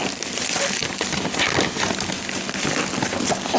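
Plastic parcel wrapping crinkling and crackling as hands pull and peel at it, with a louder rustle about three and a half seconds in.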